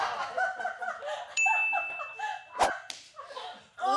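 Short voice-like sounds, then a high, steady, bell-like ding about one and a half seconds in that holds for about a second and a half. A sharp click comes near the end of the ding.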